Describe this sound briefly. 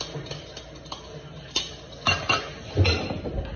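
A yellow plastic garlic press and kitchen utensils knocking and clinking against a glass bowl.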